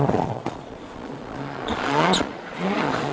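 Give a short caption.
Turbocharged four-cylinder World Rally Car engines at full throttle on a gravel stage, one car after another. The engine note holds high, falls at gear changes and swings up and down through the stage.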